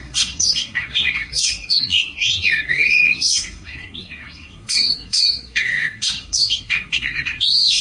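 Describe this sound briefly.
Oriental magpie-robin singing in full: a loud, varied stream of whistles, fast chattering runs and swooping notes, delivered in phrases with short pauses between them.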